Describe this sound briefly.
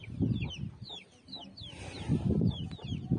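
Chickens clucking, with many short, high, falling chirps throughout.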